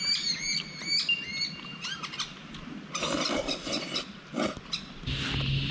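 Birds calling: a quick run of short, repeated chirps with bending notes, then a busier stretch of mixed calls. A low steady hum comes in near the end.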